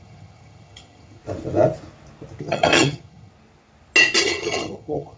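A metal spoon clanking against an aluminium pot lid: a sharp clank with a brief metallic ring about three-quarters of the way in, followed by a smaller knock.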